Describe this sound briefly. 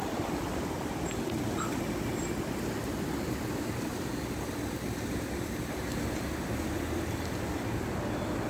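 Steady low rumble of city street traffic, with no single event standing out.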